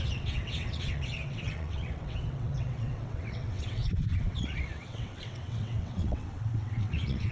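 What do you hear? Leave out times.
A flock of common mynas and other small birds chirping and calling, many short overlapping chirps, over a steady low hum.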